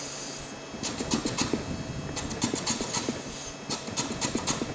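Cucumber being slid down a plastic Japanese mandoline's blade, making faint quick scraping slicing strokes in three short runs.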